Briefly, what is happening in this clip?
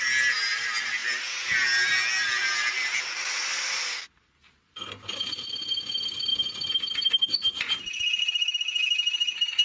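Metalworking on square steel tube, in several short cuts.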